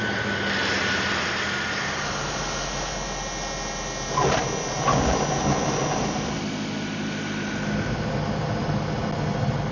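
Single-engine training airplane's piston engine and propeller running steadily, with a few short knocks and a brief chirp about halfway through.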